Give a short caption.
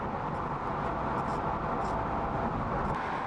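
Steady road noise inside a car's cabin at freeway speed, the hum of tyres and engine.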